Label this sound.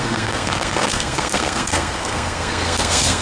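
laptop parts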